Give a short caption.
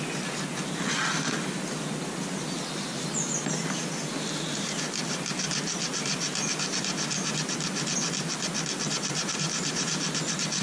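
Green Scotch-Brite pad scrubbing the brass fittings of a boxwood folding rule, back-and-forth abrasive rubbing.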